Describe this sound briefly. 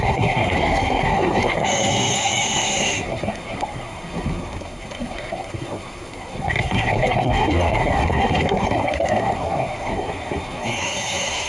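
Scuba diver's breathing heard underwater.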